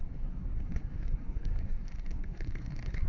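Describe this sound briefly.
Irregular scraping and crackling of screen and spline being pressed into a Screen Tight screen track.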